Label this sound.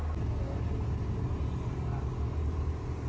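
rumble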